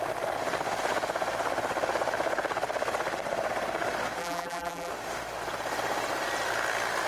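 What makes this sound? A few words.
helicopter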